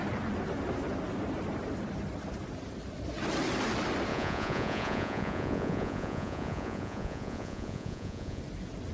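Thunderstorm: rain falling steadily under rolling thunder, with a fresh thunderclap about three and a half seconds in that slowly fades away.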